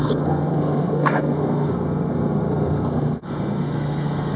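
Boat motor idling, a steady low hum that cuts out for a moment about three and a half seconds in.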